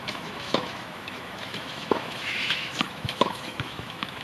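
Tennis balls being struck and bouncing on a hard court: a series of sharp pops at irregular intervals, with a brief scuffing noise about halfway through.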